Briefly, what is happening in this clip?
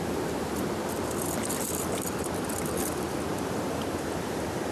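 River water flowing steadily.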